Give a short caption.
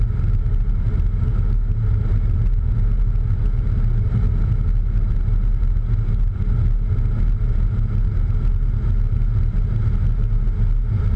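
Steady cockpit noise of a Cessna Citation X business jet in flight at low altitude on approach: a loud, even low rumble of airflow and engines with a faint steady hum above it.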